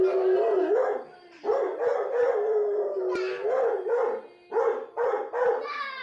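Dog howling really loud, crying for another dog: one long wavering howl, a brief break, a second long howl, then a string of shorter howls and barks, the last one falling in pitch.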